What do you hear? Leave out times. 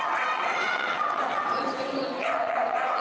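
Dogs barking and yipping with high whines over a continuous murmur of people talking.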